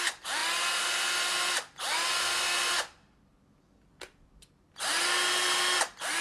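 Small 12 V cordless drill/driver running with no load in short trigger pulls of just over a second each. Each run is a steady motor whine that rises briefly in pitch as it spins up. There are three runs back to back, a pause of about two seconds, then two more.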